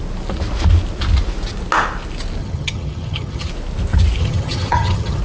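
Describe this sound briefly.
Dried anchovies sizzling in a pan as they are stirred with a wooden spoon.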